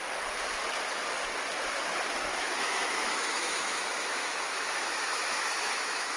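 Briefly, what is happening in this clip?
Sea surf washing onto the beach: a steady hiss of waves that swells gently a few times.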